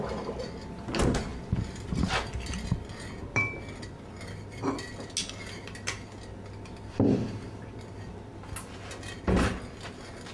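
Breakfast-table crockery and cutlery: cups, plates and jars set down and a spoon clinking, as a handful of separate knocks and clinks with quiet gaps between. The loudest knock comes about seven seconds in and another about nine seconds in.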